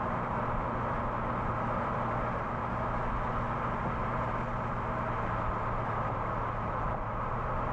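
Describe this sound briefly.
Car driving at highway speed: steady tyre and road noise with a low engine hum, unchanging throughout.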